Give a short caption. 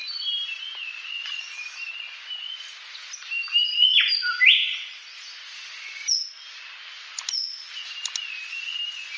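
Birdsong: warbling chirps with a sharp rising sweep.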